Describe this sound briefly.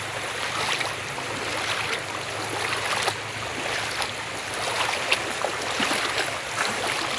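Fast, shallow river water running steadily around the wheels of a pickup.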